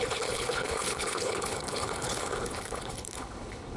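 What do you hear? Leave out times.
Hot water poured from an electric kettle into a cast-iron Dutch oven.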